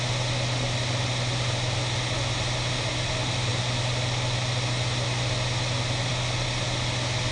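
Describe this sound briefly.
Beriev Be-103 amphibian in steady cruise: the unchanging drone of its twin piston engines and pusher propellers, a strong low hum, mixed with a steady rush of airflow over the airframe.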